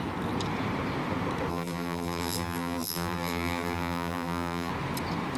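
A few light metallic clicks, the loudest about two and a half seconds in, over a steady faint hiss: the loose steel weight balls knocking about in the slots of a brass fidget spinner as it is tilted in the hand.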